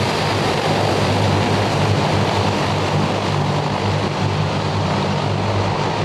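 A C-160 Transall's two Rolls-Royce Tyne turboprop engines running as the aircraft rolls past along the runway: a steady rushing noise with a low droning hum underneath.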